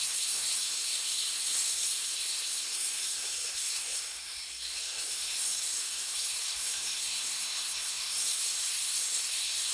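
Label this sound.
angle grinder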